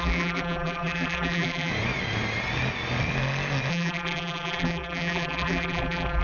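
BRISCA F1 stock car engine heard from onboard the car during a race, its pitch rising and falling as the driver goes on and off the throttle, with two short knocks about four and a half and five and a half seconds in.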